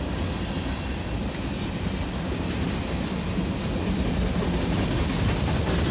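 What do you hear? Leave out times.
Empty covered hopper cars of a freight train rolling past: steel wheels clickety-clacking on the rails over a steady rumble, swelling and easing in waves as the cars go by.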